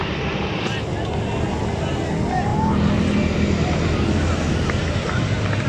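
Steady outdoor din of a busy city ground: a low traffic and engine hum under faint scattered shouts of players.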